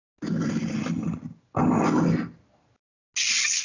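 Pencil drawn along a plastic ruler on paper lying on a desk: two rasping strokes, the first about a second long and the second shorter. A brief louder hiss comes near the end.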